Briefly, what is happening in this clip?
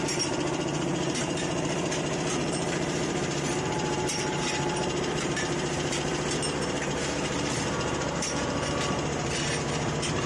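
Hydraulic thread rolling machine running, with frequent sharp metallic clicks and clatter.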